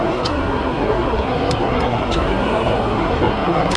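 Steady wind rushing over the camera microphone on a windy riverbank, with a few faint clicks from a spinning reel as the lure is cast and the bail snapped shut.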